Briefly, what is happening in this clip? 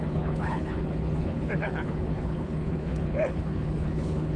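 Steady drone of a coach bus's engine and road noise, heard from inside the passenger cabin while the bus drives along, with faint voices over it.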